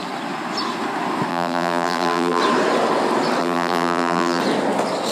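Golf cart driving past, its running noise swelling as it comes close and then fading away.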